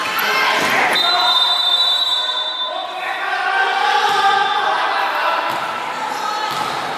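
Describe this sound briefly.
Basketball game in a gym: a ball bouncing on the hardwood floor amid players' voices echoing in the hall.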